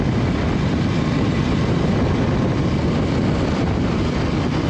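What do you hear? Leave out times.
Aprilia RS 660's parallel-twin engine running at a steady pace on the move, mixed with heavy wind rush over the microphone. No revving or gear changes stand out.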